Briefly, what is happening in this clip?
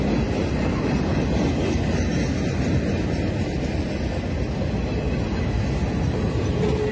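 CSX freight train's cars rolling past close by: a steady rumble of steel wheels on the rails.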